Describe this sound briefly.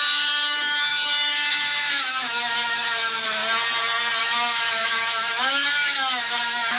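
Small high-speed electric power tool starting up and running with a steady whine.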